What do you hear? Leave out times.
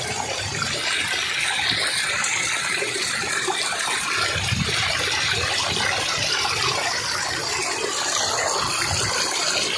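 Water of a small waterfall dropping about two feet onto rock and running over it, a steady rush and splash.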